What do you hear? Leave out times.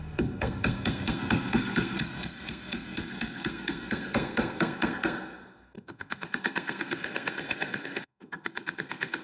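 Wood being worked with a tool in fast, even strokes: three runs of quick rhythmic rasping, each stopping briefly.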